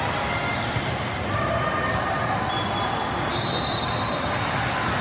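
Basketball players' sneakers squeaking on the court in short high squeals, one longer near the middle, over a steady din of gym and crowd noise.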